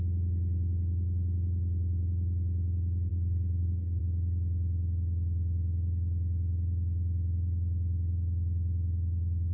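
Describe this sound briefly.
Two short beeps.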